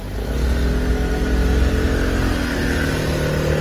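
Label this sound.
road traffic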